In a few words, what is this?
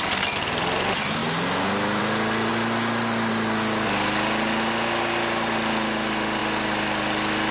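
lawn mower engine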